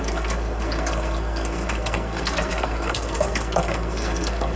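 Milk pouring from a carton into batter in a bowl while a wooden spoon stirs it, with scattered small splashes and clicks of the spoon.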